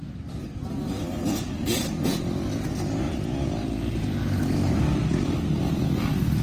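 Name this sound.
dirt bike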